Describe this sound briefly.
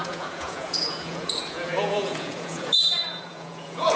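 Basketball game sounds in a gym: a ball bouncing on the hardwood court and sneakers squeaking, over spectators and players talking and calling out, echoing in the hall.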